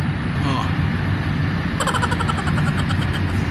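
An engine idling steadily, a continuous low drone, with a brief exclamation over it about half a second in.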